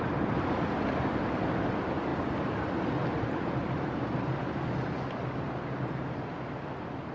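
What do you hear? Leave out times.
Inland cargo ship passing on the river.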